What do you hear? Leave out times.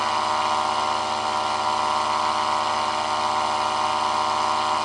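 A small propeller aircraft's engine running steadily in flight, heard from on board.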